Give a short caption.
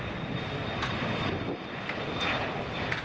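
Embraer Legacy 500 business jet's twin turbofan engines at takeoff power through the takeoff roll and climb-out, a steady jet roar with a thin high whine.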